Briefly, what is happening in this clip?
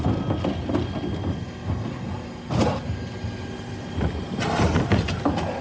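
2017 P410 Olympus twin-pack rear-loader refuse truck running steadily while its hydraulic bin lift raises and tips wheelie bins, with several sharp knocks and clatters as the bins bang against the lifter.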